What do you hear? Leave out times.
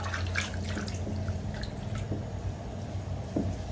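Shower head spraying water into a plastic basin of bathwater, with scattered small splashes and drips as hands rinse a baby monkey; a low steady hum runs underneath.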